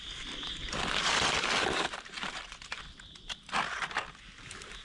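Dry fallen leaves rustling and crackling in a few short bursts, the loudest just over a second in. Behind it a steady high-pitched tone runs and cuts off about three and a half seconds in.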